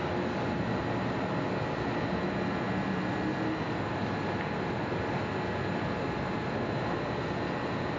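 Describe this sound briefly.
Kintetsu electric train running, a steady rumble with faint steady tones from the motors.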